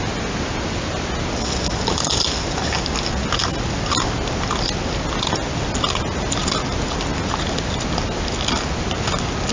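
Striped hyena biting and chewing food: a quick run of faint, sharp crunches, the loudest about two seconds in, then single crunches every half second to a second that thin out over the following seconds.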